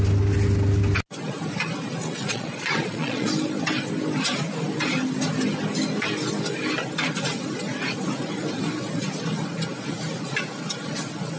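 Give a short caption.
Gas clothes dryer running with its burner lit and burning normally.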